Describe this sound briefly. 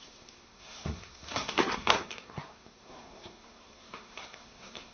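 A kitten's claws catching and scrabbling on a carpet-covered door as it climbs.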